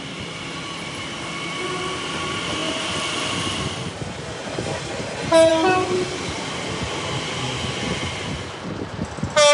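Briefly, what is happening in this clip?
Trains running on the line sounding two-tone horns in several short blasts.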